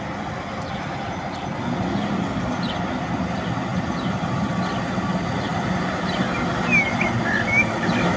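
Tractor engine running as the tractor approaches along a road, a steady hum growing slowly louder. Birds chirp a few times about three-quarters of the way through.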